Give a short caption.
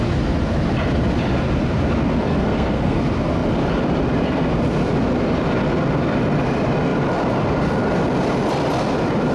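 Vintage IRT low-voltage (Lo-V) subway cars moving through an underground station: a steady, loud rumble of steel wheels on the rails, with a faint high wheel squeal at times.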